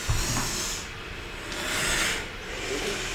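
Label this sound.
breathing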